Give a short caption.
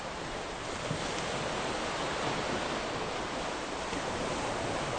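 City ambience: a steady wash of distant noise with no distinct events, slowly swelling and easing.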